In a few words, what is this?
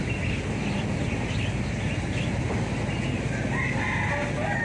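rooster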